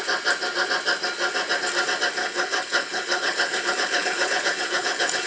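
Simulated steam locomotive chuffing from a model railway sound box: a steady, rapid beat of about six chuffs a second.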